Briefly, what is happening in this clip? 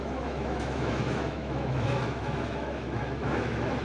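Rotary piling rig drilling a bore hole: its diesel engine runs steadily with a low hum under loud mechanical noise from the drill drive and Kelly bar.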